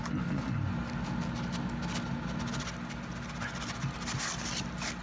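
Handling noises from a card and a small cardboard box being picked up and turned over: a few soft clicks and rustles over a steady low hum.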